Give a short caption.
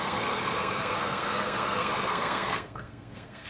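Handheld gas torch burning with a steady hiss as its flame is played over a polyethylene kayak hull to flame-treat it for epoxy.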